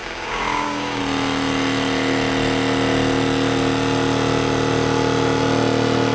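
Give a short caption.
Milwaukee M12 cordless jig saw (2445-20) with a down-cut laminate blade starting up and cutting through a laminate board, the motor running at a steady pitch through the cut while pushed hard into the material.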